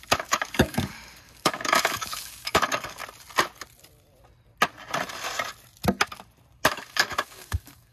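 A kukri chopping into a block of ice: a run of irregular, sharp strikes, some followed by a short crunch as the ice cracks and splits and chunks break away.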